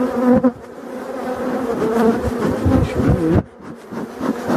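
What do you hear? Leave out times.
A mass of black honeybees (European dark bees) buzzing in a dense, steady hum around an opened Voirnot hive, defensive and attacking as the hive is opened.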